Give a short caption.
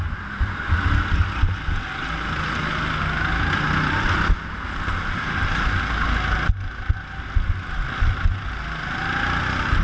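Go-kart engine running at racing speed, its pitch rising and falling as the kart brakes and accelerates through the corners, over a heavy, choppy low rumble.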